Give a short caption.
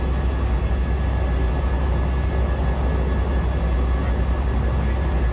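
Cessna 208B Caravan's PT6A turboprop engine and propeller running steadily.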